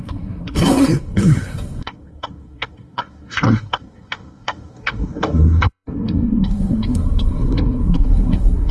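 A car's turn-signal indicator ticking steadily, about three ticks a second, heard inside the cabin, with two short louder sounds about one and nearly four seconds in. After a brief break near six seconds the car's engine and road hum run steadily under the ticking.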